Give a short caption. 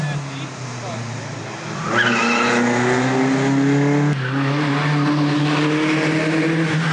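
Rally car engines revving hard and dropping back again and again as the cars accelerate, shift and brake through tight corners, with tyres squealing at times.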